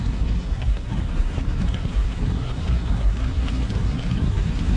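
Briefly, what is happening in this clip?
Inside a car driving in heavy rain: steady engine and road rumble with rain on the roof and windshield and tyres hissing on the wet road.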